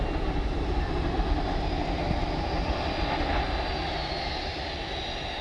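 Boeing 737-200's Pratt & Whitney JT8D turbofan engines running as the jet rolls along the ground: a dense rumbling roar with a thin high whine, slowly getting quieter.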